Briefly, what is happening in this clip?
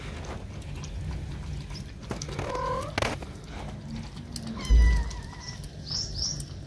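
Kittens mewing a couple of times while they feed.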